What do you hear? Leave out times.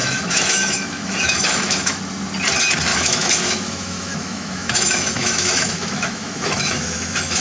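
Komatsu PC200 hydraulic excavator's diesel engine running steadily under load while it digs, with frequent short clinks and scrapes of the steel bucket against stones and gravel.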